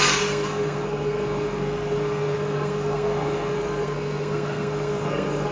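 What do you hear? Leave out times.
Steady low hum of running machinery.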